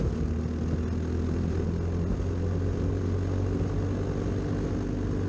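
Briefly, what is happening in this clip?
Briggs & Stratton LO206 single-cylinder four-stroke kart engine running hard under race load, its pitch sliding down and back up as the throttle comes off and on through the corners.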